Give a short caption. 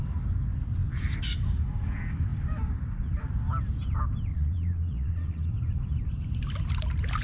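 Birds calling now and then over a steady low rumble.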